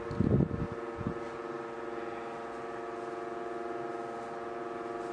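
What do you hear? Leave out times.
Steady electrical hum of a fan motor.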